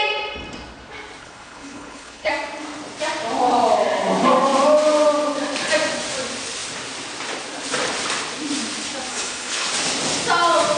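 Several girls' voices talking, with plastic carrier bags rustling and light thumps as a group walks in and hands the bags over. The rustling is densest in the second half.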